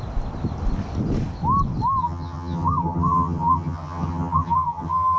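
Strong wind buffeting the microphone. From about two seconds in, a person whistles a short tune of clear notes.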